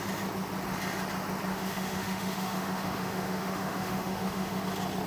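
V8 engine of a Nissan pickup truck idling steadily, a low even hum with no crunch or impact.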